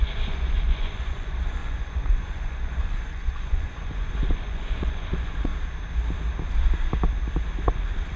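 Wind buffeting a helmet-mounted GoPro's microphone while cycling along a paved path: a steady low rumble. Scattered light clicks and rattles come in over the second half.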